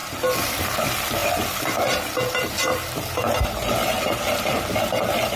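Chopped onions, tomatoes and green chillies sizzling in hot oil in a metal pot while a metal ladle stirs them, with irregular scrapes and clinks of the ladle against the pot.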